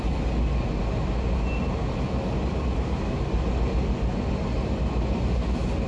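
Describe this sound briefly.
Munich U-Bahn train running through a tunnel, heard from inside the passenger car: a steady deep rumble of wheels on rails.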